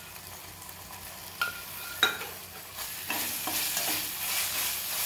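Onions and ginger-garlic paste sizzling in a stainless steel kadai while a metal spatula stirs and scrapes them around the pan. A couple of sharp metal taps come in the first half, and the stirring and sizzling grow louder from about three seconds in.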